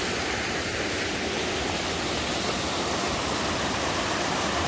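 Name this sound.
stream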